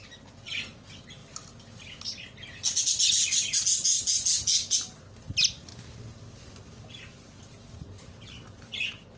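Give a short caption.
Budgerigars chirping and chattering in short, scattered calls.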